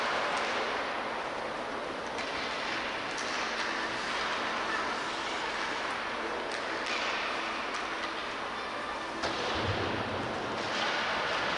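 Ice hockey play on the rink: steady scraping hiss of skate blades on the ice, with a few sharp clacks of sticks and puck.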